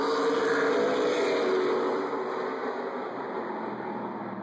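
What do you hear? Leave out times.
A pack of short-track stock cars racing around the oval at full throttle, their engines merging into one loud drone.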